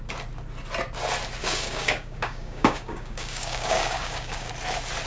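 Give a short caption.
A small cardboard box being opened and a bubble-wrapped mug pulled out.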